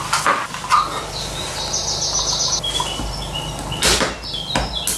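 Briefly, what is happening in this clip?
Irregular clicks, taps and knocks of a plastic optical computer mouse being taken apart by hand, a small screwdriver working its screws and the case pieces being handled and set down. Birds chirp now and then in the background.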